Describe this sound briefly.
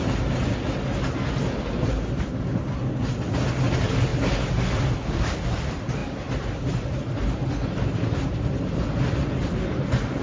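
Cable car running on its rails: a steady low rumble with continual rattling and clattering, and people's voices in the background.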